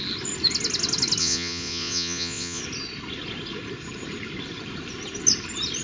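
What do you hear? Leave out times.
Wild birds chirping and singing.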